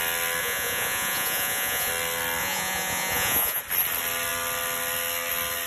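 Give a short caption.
Electric rotary hammer with a chisel bit chipping out the concrete floor around a drain pipe, its motor running steadily with a hammering rattle.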